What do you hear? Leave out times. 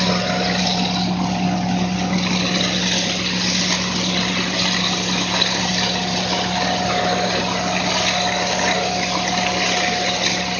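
HASATSAN H 2200 hazelnut harvesting machine running steadily, a constant whine over a rushing mechanical noise.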